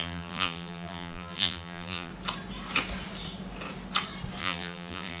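Close-up chewing of raw cucumber: a bite, then crisp, wet crunches coming irregularly every half second to a second. A steady low hum sits underneath.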